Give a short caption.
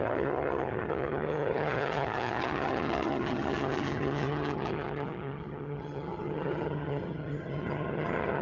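Dassault Rafale fighter flying a display pass.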